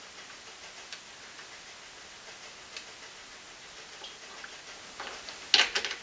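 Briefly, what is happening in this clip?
Irregular clicks and light metallic taps from a Hella Supertone horn, its mounting bracket bolt and wiring connectors being handled and hand-tightened, over a steady hiss.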